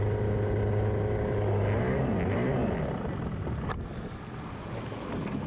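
Small racing outboard engine on a stock outboard hydroplane running steadily at low speed, its pitch wavering up and down about one and a half seconds in and then fading back, leaving mostly water and wind noise. A single sharp click about three and a half seconds in.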